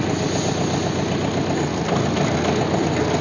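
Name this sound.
tractor engine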